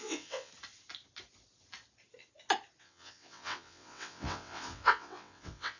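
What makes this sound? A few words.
fire alarm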